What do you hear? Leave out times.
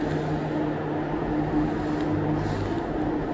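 Steady low mechanical hum with a drone of a couple of pitched tones that fade in and out.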